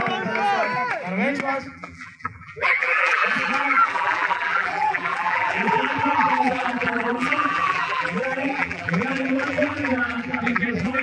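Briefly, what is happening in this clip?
Volleyball crowd of spectators and players shouting and calling out.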